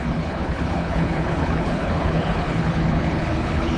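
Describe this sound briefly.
Steady low rumble of motor-vehicle traffic.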